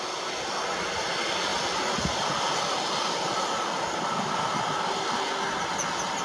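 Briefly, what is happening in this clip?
Intercity passenger coaches rolling away over the rails.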